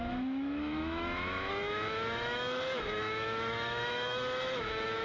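Kawasaki racing motorcycle's engine at full throttle off the race start, its note climbing through the gears, with a quick upshift about halfway through and another near the end.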